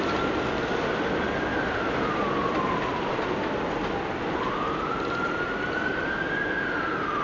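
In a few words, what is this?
siren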